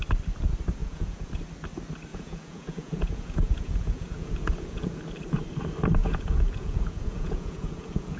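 Wind buffeting the microphone over water splashing and dripping from double-bladed paddle strokes beside an inflatable kayak. The wind rumble is heaviest at first and eases off, and there is a louder splash about six seconds in.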